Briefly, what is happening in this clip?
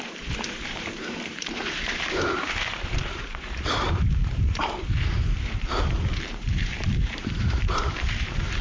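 Mountain bike descending a loose dirt road: tyres rolling over dirt and gravel, with frequent clicks and knocks from the bike rattling over bumps.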